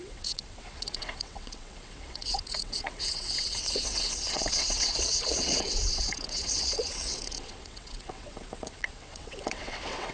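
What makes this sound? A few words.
fishing reel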